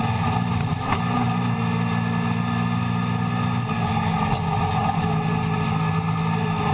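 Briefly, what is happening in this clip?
Mini Miglia race car's A-series four-cylinder engine heard from inside the cockpit at racing speed, running loud at high revs. Its pitch dips and climbs again several times as the driver lifts and changes gear.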